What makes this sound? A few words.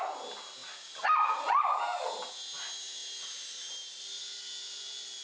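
dog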